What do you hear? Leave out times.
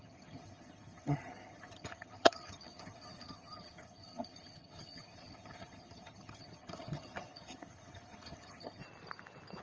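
Donkey hooves shuffling and stepping on dry, stony ground, with scattered sharp knocks.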